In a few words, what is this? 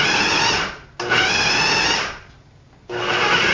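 food processor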